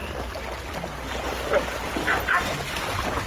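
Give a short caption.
Dogs swimming in a pool: quiet water splashing and lapping.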